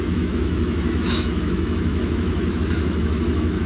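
A steady low mechanical hum, like a running appliance or motor, with a short faint hiss about a second in.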